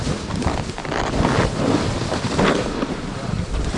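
Wind rushing over the microphone as a snowboard slides through snow, its edge scraping the snow in short repeated surges.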